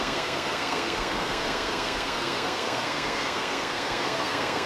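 Steady, even rush of flowing water in a brick storm-drain tunnel.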